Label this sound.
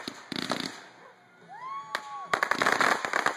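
fireworks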